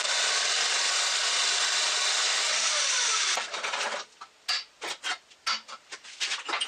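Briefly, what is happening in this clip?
Metal-cutting circular saw (cold saw) cutting steel bar held in its vise.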